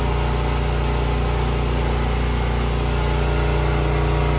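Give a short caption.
Small engine of a ride-on calf-feeding cart running steadily at low revs.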